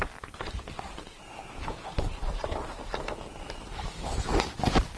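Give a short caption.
Pages of a large glossy softcover book being turned and handled: paper rustling with knocks and thumps.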